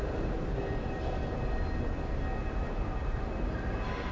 U Stýblů Praha, Česká republika - Passage
live in the passage